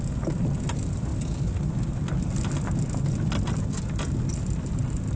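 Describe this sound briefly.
Inside a car driving on an unpaved gravel and volcanic-cinder road: a steady low rumble of engine and tyres, with frequent sharp ticks of loose stones against the tyres and underbody.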